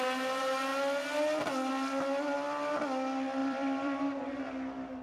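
Drag car's engine pulling hard at wide-open throttle down the track. Its pitch drops briefly and climbs again at gear shifts about a second and a half and three seconds in, then fades near the end.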